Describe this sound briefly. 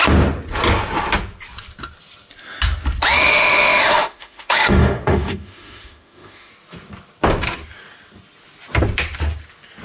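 Cordless drill-driver running in four short bursts.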